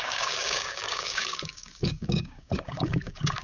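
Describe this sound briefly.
Water splashing and pouring in a glass bowl as a peeled onion is rinsed by hand, in several spells with short pauses.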